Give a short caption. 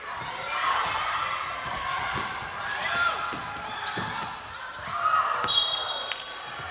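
Live basketball court sound in a large echoing hall: a ball bouncing on the hardwood floor, players and benches calling out unintelligibly, and a few brief high squeaks from the play on the court.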